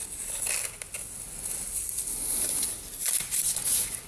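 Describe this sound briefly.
Irregular rustling, scraping and peeling noises as hands flex a women's jute-wrapped wedge sandal and pull its loose sole layer away from the wedge.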